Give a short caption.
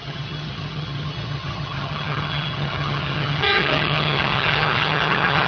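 A pair of Network Rail Class 97/3 diesel locomotives (rebuilt Class 37s with English Electric V12 engines) passing under power with a train of wagons.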